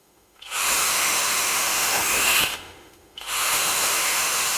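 FLEX 24V hammer drill driver (FX1271T) in turbo mode, boring a 7/8-inch self-feeding auger bit into a pressure-treated 4x4. The drill runs in two steady bursts of about two seconds each, with a short pause between them. Each burst swells a little just before it stops.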